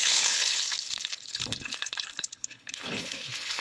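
Smoked dove meat sizzling and crackling in hot olive oil in a nonstick frying pan as the pieces are laid in to sear. The hiss is loudest at the start, thins out about halfway through, and picks up again near the end.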